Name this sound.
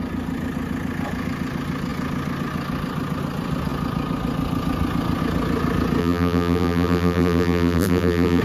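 backhoe engine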